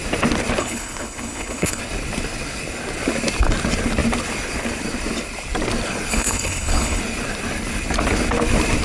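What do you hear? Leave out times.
Mountain bike riding fast down a loose, dry dirt singletrack.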